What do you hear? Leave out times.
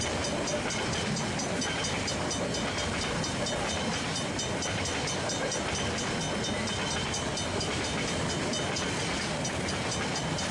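A container freight train's wagons rolling steadily past at close range: wheels on rail with a continuous rumble, rattle and rail hiss. Over it, the crossing's Griswold mechanical bells keep ringing in an even, rapid rhythm.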